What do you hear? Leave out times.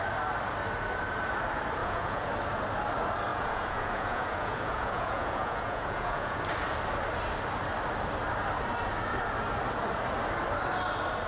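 Spectator crowd noise around the ring: many voices talking and calling out at once in a steady hubbub, with scattered shouts standing out.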